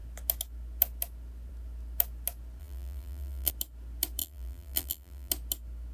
Sound effects > Objects / House appliances
just some mouse clicks recorded on an iphone